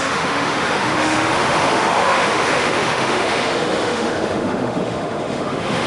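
Vintage open-top bus running uphill along a lane, with loud rushing wind and road noise over its engine, as a steam traction engine passes the other way.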